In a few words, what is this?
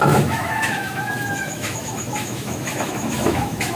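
chicken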